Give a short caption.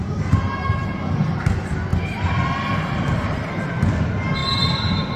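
Basketball bouncing faintly on a hardwood gym floor, with faint voices carrying in the large hall.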